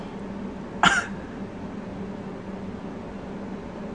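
A man makes one brief throat sound, like a short cough, about a second in, over a steady low room hum.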